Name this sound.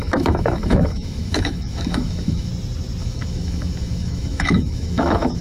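boat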